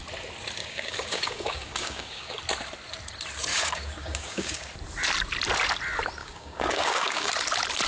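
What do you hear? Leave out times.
Water trickling and sloshing in a muddy field channel, broken by irregular splashes as a hoe cuts into wet mud.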